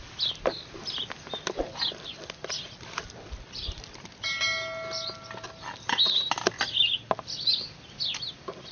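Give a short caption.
Woodland songbirds chirping, with short high calls coming and going throughout.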